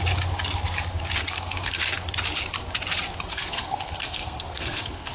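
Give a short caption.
White-tailed deer walking close by on crusted snow.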